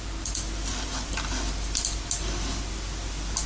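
A handful of scattered, sharp clicks from a computer keyboard and mouse, over a steady low hum.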